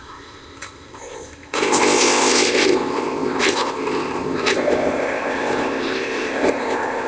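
Handheld immersion blender switched on about one and a half seconds in, running steadily as it purées a pot of butternut squash soup.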